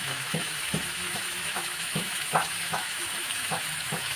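Meat, potatoes and tomato frying with a steady sizzle in a metal wok while being stirred, the spatula scraping and knocking against the pan two or three times a second.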